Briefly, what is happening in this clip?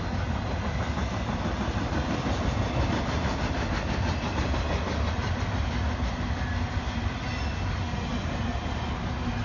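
Double-stack intermodal freight cars rolling past on steel rails.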